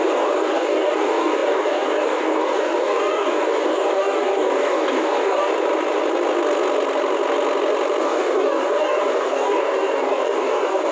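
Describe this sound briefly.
Diesel engines of a JCB backhoe loader at work and a farm tractor standing by, running steadily.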